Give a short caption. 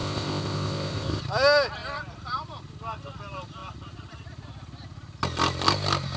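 Dirt bike engine revving in bursts while the bike is bogged down in deep mud.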